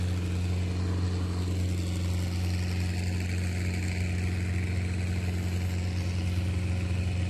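Kato crawler excavator's diesel engine running steadily with an even low hum, no revving.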